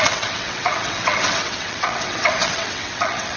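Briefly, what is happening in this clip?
PE zipper slider bag making machine running through its cycle.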